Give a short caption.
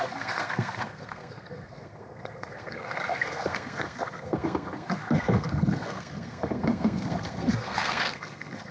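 Water splashing and lapping at the side of a small outrigger boat as a hand-line is worked over the side, with wind on the microphone.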